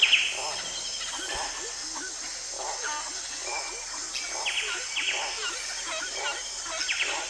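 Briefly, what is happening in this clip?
Rainforest nature recording.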